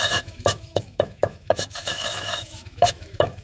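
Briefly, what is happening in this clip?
Wooden pestle pounding dried red chillies and salt in a large stone mortar.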